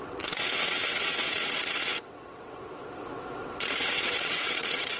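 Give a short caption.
Wire-feed arc welder welding in bursts, a harsh crackle with rapid spitting.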